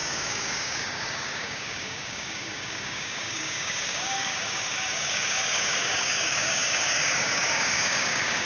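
Rain falling steadily on a wet road, mixed with the hiss of passing traffic's tyres on the wet tarmac, growing a little louder in the second half.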